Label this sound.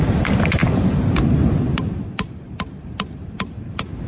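hammer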